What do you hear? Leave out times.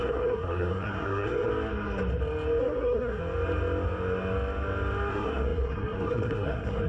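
Renault Clio Sport 182's 2.0-litre four-cylinder engine, heard from inside the cabin under race driving, revving up and falling back again and again. A constant whine runs underneath.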